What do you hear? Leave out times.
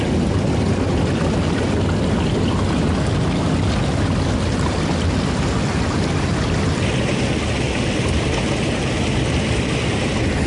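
Steady rush of flowing river water.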